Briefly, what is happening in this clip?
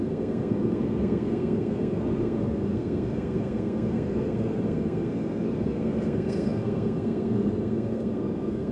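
Cabin noise of a small passenger plane: the engines drone steadily, with a low hum and a fainter higher whine running through it.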